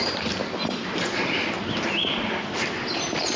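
Footsteps through woodland undergrowth and leaf litter, with a few soft clicks, and several short bird calls in the background.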